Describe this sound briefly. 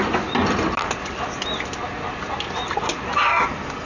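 Captive wild boar snuffling and grunting at the bars.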